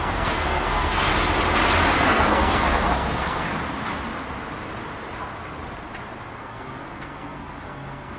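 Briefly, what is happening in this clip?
Wet-street traffic noise.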